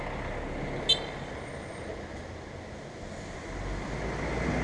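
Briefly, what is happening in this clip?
City road traffic heard from a bicycle in the flow of traffic.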